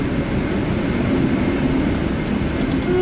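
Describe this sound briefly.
Steady rumbling cabin noise inside a Boeing 777-300ER on the ground after landing.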